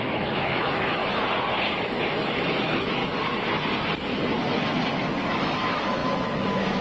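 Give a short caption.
Jet engines of an Air France Airbus A320 airliner making a low pass.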